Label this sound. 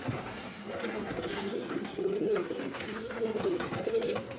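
pigeon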